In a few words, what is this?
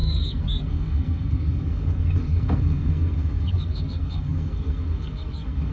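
chick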